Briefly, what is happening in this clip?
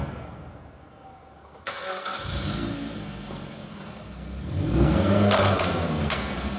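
Rustling and clicking.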